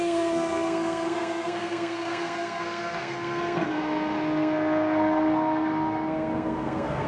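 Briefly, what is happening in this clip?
GTE-class race cars running at speed, their engine notes held high and gliding down in pitch several times.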